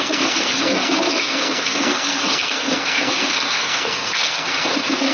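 Water swirling and sloshing steadily as laundry is washed, in a washing machine tub and in basins.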